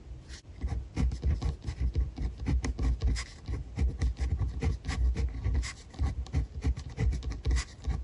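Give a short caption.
A pen writing Chinese characters on lined paper, close-miked: quick, irregular scratching strokes, each with a soft low knock of the tip against the paper.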